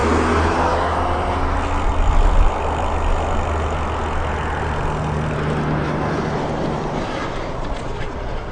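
Highway traffic passing close by, a truck then a car, with engine and tyre noise that swells about one and a half seconds in; the engine note drops in pitch as the first vehicle goes past.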